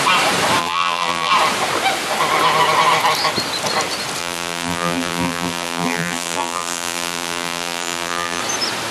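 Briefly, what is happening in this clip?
Domestic geese honking.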